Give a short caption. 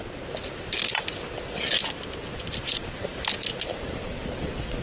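Scattered metallic clinks and scrapes of via ferrata carabiners on the steel safety cable, with boots scuffing on rock.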